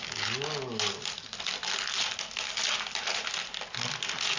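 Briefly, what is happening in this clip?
Gift wrapping paper crinkling and tearing as a present is unwrapped by hand.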